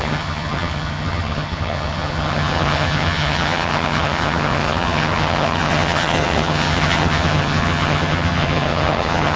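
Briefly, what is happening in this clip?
Water rushing under a tube as it slides down an open water-slide channel, with wind buffeting the microphone: a steady, loud rushing noise.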